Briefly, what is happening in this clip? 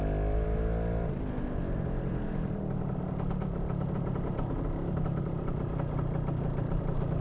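Motorcycle engine running under way.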